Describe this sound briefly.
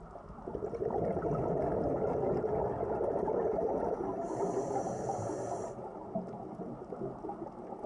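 Scuba diver breathing through a regulator underwater.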